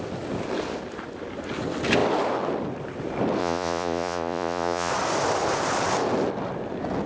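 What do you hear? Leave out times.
Wind rushing over a moving microphone while skiing downhill, mixed with skis sliding and scraping over packed snow.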